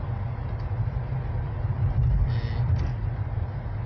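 Road noise inside a moving car's cabin: a steady low rumble from the engine and tyres, with a brief louder hiss about two-thirds of the way through.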